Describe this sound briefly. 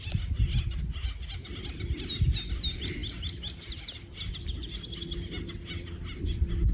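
Songbirds chirping steadily.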